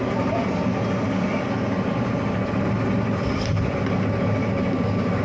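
Steady background hum and hiss, with two light clicks about three and a half seconds in as a cable plug and knobs on the back of the equalizer are handled.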